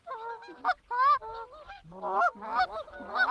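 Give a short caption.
A flock of Canada geese honking.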